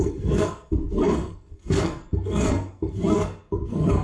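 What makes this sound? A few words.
wood shaving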